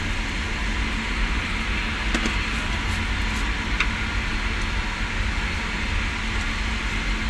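Steady mechanical rumble with a constant hiss over it and a faint steady hum, broken by a few faint clicks.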